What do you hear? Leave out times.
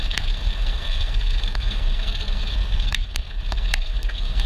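Riding noise from a Yamaha Xmax 300 scooter on a rain-wet street: a steady rush of wind and tyre noise on the microphone with a low rumble, and scattered sharp ticks throughout.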